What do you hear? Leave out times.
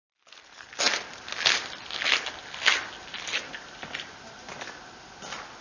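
Footsteps on gravel.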